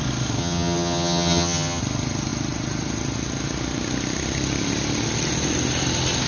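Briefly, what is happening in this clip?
Heavy diesel engines of a concrete mixer truck and a truck-mounted concrete pump running steadily during a concrete pour.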